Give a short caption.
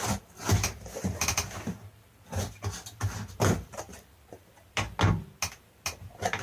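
Cardboard shipping box being opened by hand: irregular knocks, taps and scrapes of cardboard and packing tape.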